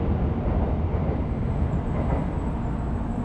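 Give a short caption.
Shinkansen bullet train running.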